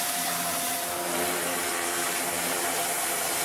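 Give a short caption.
Pressure washer running steadily: a dense hiss of the high-pressure water jet blasting concrete residue off a heavy machine's body, over the constant whine and hum of the washer's engine and pump.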